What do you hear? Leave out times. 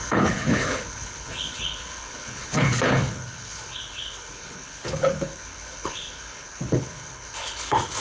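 Kitchen dishes, pots and utensils being handled at the counter: a run of irregular sharp knocks and clinks.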